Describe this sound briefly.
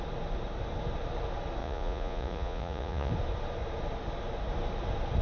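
Steady mechanical hum with a few faint steady tones running through it, unchanging throughout.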